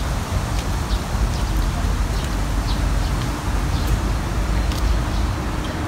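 Footsteps on a brick-paved garden path, soft irregular taps about once a second, over a steady low rumble.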